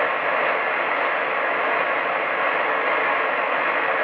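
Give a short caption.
Medium-wave AM radio receiver giving steady hiss and static with no programme audible.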